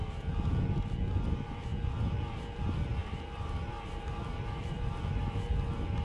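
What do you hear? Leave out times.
A mountain bike riding along a paved road.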